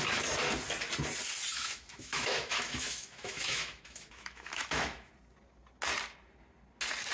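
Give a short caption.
Hands handling packaging: books and papers slid aside, a paper mailer and padded envelopes rustling and crinkling as they are opened, and small plastic bags of parts crackling and being set down with light knocks, in irregular bursts.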